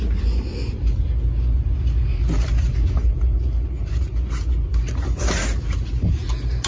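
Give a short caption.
Ceiling fan motor humming low and steady under scattered clicks and knocks.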